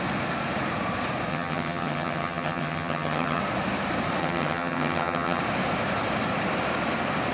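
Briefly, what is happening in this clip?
SINO-AGRI BOYO 4YZ-4B corn combine harvester working through standing maize: its engine and harvesting machinery running steadily, growing a little louder as the machine approaches, with a faint whine rising in pitch now and then.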